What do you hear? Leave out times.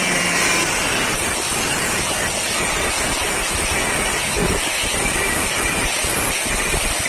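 Electric angle grinder with a thin cut-off disc running at high speed with a high whine, cutting into rectangular steel tube.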